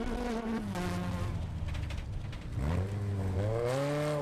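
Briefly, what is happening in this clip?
Class 10 desert race buggy's engine running hard and revving, its pitch climbing and dropping.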